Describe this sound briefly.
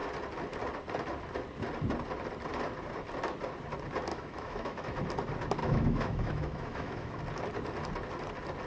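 Medium rain falling on a metal window sill, heard from inside the room: a steady hiss full of separate drop taps on the metal.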